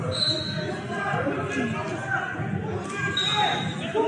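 Indistinct voices of several people echoing in a large gymnasium, over a steady rumble of hall noise, with two brief high-pitched tones, one just after the start and one near the end.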